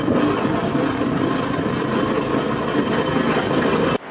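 Motorcycle engine running at riding speed with steady wind and road noise. It drops abruptly about four seconds in to a quieter, duller stretch of the same kind of noise.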